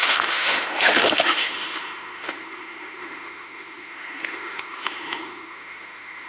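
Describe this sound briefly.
Footsteps crunching and rustling through dry leaf litter and twigs.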